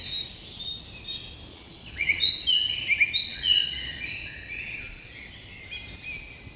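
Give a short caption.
Small birds chirping and trilling, many short high calls overlapping.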